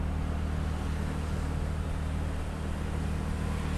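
TVS Ntorq 125 scooter's single-cylinder engine running steadily at a cruise of about 40 km/h, with a steady rush of wind and road noise over it.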